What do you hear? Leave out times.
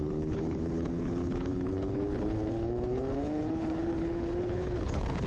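Turbocharged off-road buggy engine accelerating hard through the gears at 15 psi of boost. Its pitch climbs, drops back at each shift and climbs again several times, with a brief lull past the midpoint before it pulls up again.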